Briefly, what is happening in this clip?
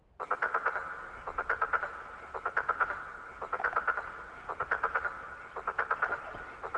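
A frog calling.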